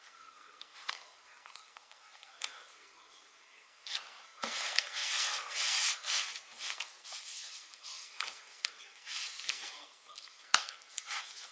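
Plastic pry tool scraping and rubbing along the edge of a Lenovo ThinkPad T495s screen bezel as it is worked between bezel and panel. Faint scratches at first, then a dense run of scraping from about three and a half seconds in, with one sharp click near the end.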